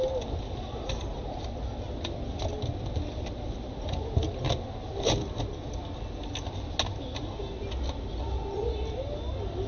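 Irregular light clicks and rattles of plastic and metal laptop parts being handled inside an opened laptop chassis, the sharpest about five seconds in, over a low background rumble.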